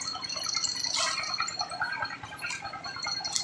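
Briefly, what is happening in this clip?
River water gurgling and dripping at the bank's edge: many short, irregular plinks and bubbling sounds.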